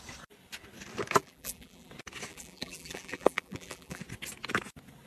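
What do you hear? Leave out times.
Plastic storage box and plastic bottle being handled.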